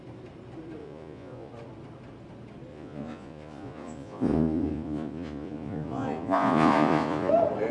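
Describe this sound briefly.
Bowling alley din: bowling balls rolling and pins clattering on the lanes.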